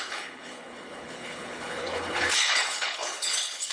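Glass smashing: one sharp crash about two and a half seconds in, then a second of tinkling from the broken pieces.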